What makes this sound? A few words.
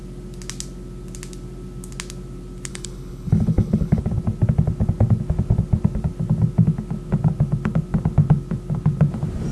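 tapping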